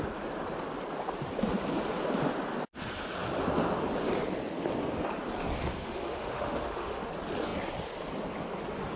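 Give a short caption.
Sea surf washing against a rocky shoreline, with wind buffeting the microphone.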